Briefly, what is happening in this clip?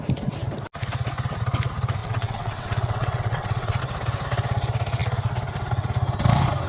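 Motorcycle engine running steadily at low revs, with a few light knocks along the way.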